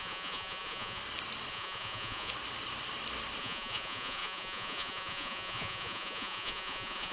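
Metal-tipped circular knitting needles clicking lightly against each other as stitches are purled, in irregular single clicks roughly two a second.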